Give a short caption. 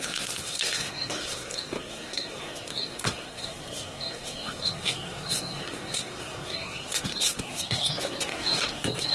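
Sharp, irregular clicks and crackles close by, with small birds chirping over and over in the background.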